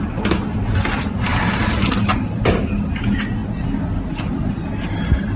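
Scattered light clicks and knocks of a baking tray being handled at an open oven, over a steady low hum.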